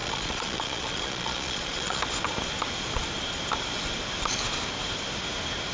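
Steady exhibition-hall background noise with a faint, steady high tone. Irregular light clicks and taps come through it, about a dozen in all.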